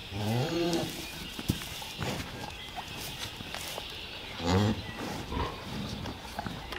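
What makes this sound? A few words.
cow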